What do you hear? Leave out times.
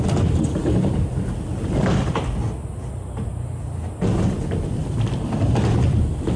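Skateboard wheels rolling over the ramps of a wooden skate bowl: a steady low rumble broken by several sharp knocks of the board and trucks on the wood.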